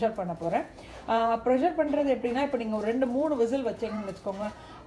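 A woman talking, with no other sound standing out.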